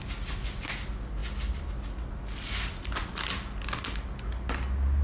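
Plastic pouch of hemp seeds crinkling as it is handled, in several short rustles, with a low rumble about four and a half seconds in.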